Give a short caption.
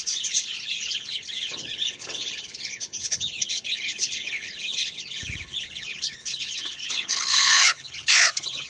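Lovebirds chattering and screeching without a break, high-pitched.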